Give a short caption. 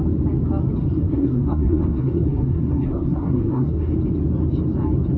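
Steady, loud cabin noise of a Boeing 737-700 in flight, its engine and airflow roar heard from a window seat over the wing. Faint people's voices carry on underneath throughout.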